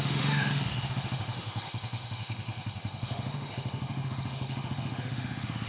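Hero Splendor motorcycle's single-cylinder four-stroke engine running as the bike pulls away and rides off slowly. It grows louder about half a second in, then runs evenly.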